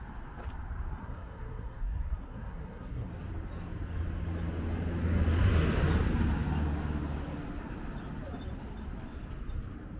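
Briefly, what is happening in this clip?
Road traffic going by.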